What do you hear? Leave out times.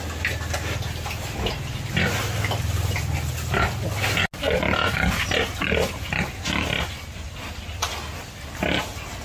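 Domestic pigs grunting.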